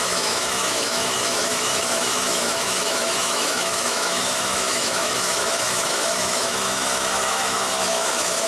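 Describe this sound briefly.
Bench belt sander running while a strip of oak is pressed against the belt: a steady motor hum under the rasp of wood being sanded.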